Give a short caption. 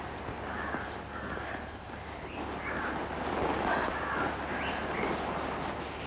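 Steady hiss and low hum of an old film soundtrack.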